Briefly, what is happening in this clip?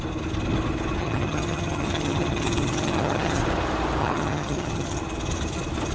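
Vehicle running steadily along a road, with a constant hum.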